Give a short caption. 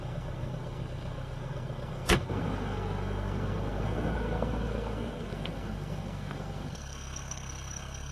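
Volvo compact wheel loader's diesel engine running steadily.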